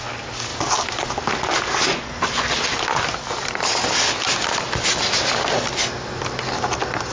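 Irregular scuffs, clicks and rustles of someone shifting about and handling the camera, over a steady low hum.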